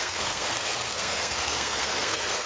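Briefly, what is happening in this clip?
Steady downpour of rain, a dense even hiss of falling drops.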